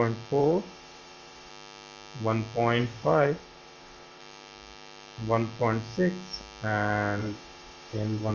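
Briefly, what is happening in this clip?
Steady electrical mains hum on the recording, under short spoken phrases that come and go.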